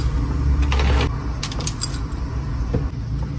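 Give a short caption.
Sharp clinks and taps of a metal spoon against a glass mug as yogurt and granola are spooned in, scattered irregularly.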